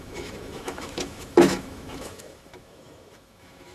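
A small wooden block being handled and pressed into place against plywood trim: a few light wooden clicks, then one sharp knock about one and a half seconds in, followed by faint rubbing of a paper towel near the end.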